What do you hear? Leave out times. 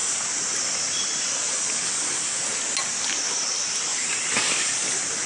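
Steady high-pitched shrilling of a jungle insect chorus.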